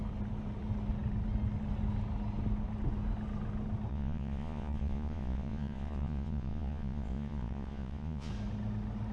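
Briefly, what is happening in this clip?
Evinrude E-TEC outboard motor running steadily at low speed, a constant low hum, with water and wind noise.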